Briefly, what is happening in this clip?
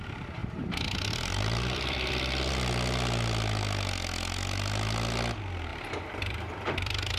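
Kubota compact tractor's diesel engine running hard while its front dozer blade pushes soil.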